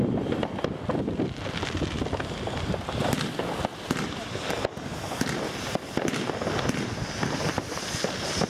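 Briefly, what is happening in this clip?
Crackling fireworks going off in a dense, continuous stream of sharp pops and crackles.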